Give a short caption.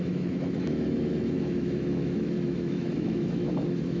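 Motorcycles riding together in a slow group: a steady mix of engines running.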